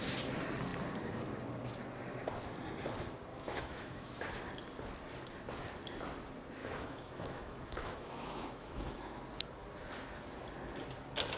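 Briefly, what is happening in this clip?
Footsteps and clicks from a handheld phone while walking through an indoor hallway.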